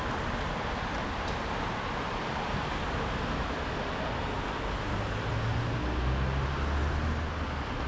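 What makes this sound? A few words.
traffic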